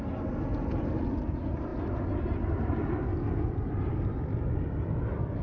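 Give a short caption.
Blue Angels F/A-18 Hornet jets flying overhead in formation, heard as a steady, continuous low jet-engine rumble.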